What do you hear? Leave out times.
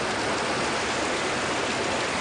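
Heavy monsoon rain pouring down steadily on corrugated tin roofs and foliage, a dense, even hiss with no let-up.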